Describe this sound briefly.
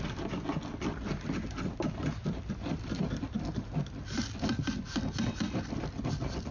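Granular bonsai soil poured from a metal soil scoop into a shallow bonsai pot, the grains pattering and trickling in irregular runs.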